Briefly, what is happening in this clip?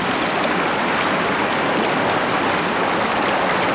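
Whitewater rapids of the Fraser River.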